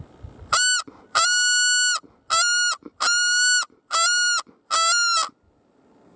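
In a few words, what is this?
predator call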